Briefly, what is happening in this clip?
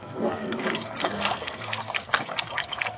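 Water splashing and sloshing in a plastic tub as a hand scrubs a toy, a quick irregular run of small splashes and drips.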